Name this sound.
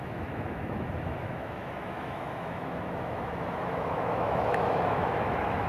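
engine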